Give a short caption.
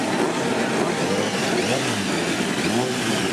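Several racing motorcycle engines running and revving together, their pitches rising and falling across one another. The mix changes abruptly a few times.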